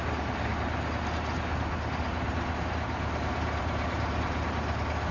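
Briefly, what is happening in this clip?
Heavy truck's diesel engine idling steadily close by.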